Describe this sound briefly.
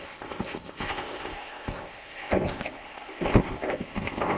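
Full-rigid Salsa Beargrease mountain bike on 29+ tyres rolling fast over rocky dirt singletrack: a steady rumble of tyres on dirt, broken by many sharp knocks and rattles as the rigid bike hits rocks and bumps.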